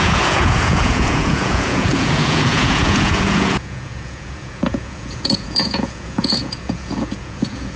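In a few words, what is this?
bottle caps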